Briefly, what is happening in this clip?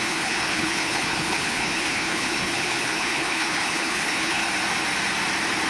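A large sawmill band saw running steadily, its motor and blade making a continuous even machine noise.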